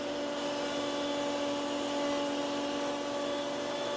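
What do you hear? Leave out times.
Table-mounted router with a spiral bit running at full speed with a steady whine while a workpiece is fed into it for a stopped rabbet cut.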